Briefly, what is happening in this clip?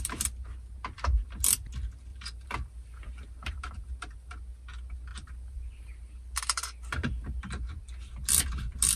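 Irregular small clicks and clinks of a deep-socket driver working the 10 mm nuts that hold the vacuum hoses to a Ford EATC climate control unit, coming in a few short clusters.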